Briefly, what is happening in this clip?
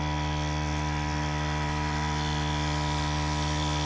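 Small engine of a children's mini dirt bike revving up and down in quick blips.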